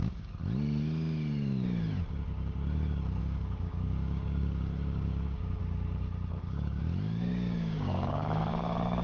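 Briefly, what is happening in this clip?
Triumph Speed Triple's three-cylinder engine running at low road speed.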